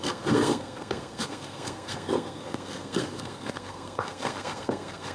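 Kitchen knife cutting the peel off mango slices on a wooden cutting board: soft scraping strokes and several light taps of the blade on the board.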